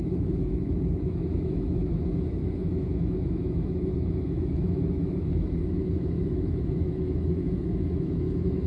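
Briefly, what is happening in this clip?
Jet airliner taxiing, heard inside the cabin: a steady rumble of the engines at low taxi power and the rolling gear.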